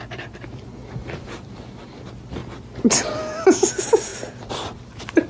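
A pet animal's noises: faint at first, then short pitched sounds from about three seconds in and a quick run of short, sharp calls near the end.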